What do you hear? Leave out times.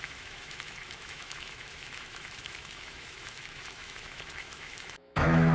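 Something sizzling and crackling in a small pot on a gas stove: a steady hiss dotted with small crackles.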